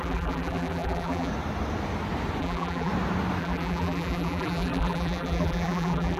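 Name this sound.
light-rail train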